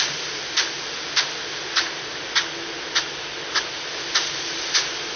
Luttons, UK - crop irrigation sprayer ...
Crop irrigation sprayer ... spraying a potato crop ... a weighted lever pushed out by the water swings back and 'kicks' the nozzle round a notch each time ... recorded using a parabolic reflector ...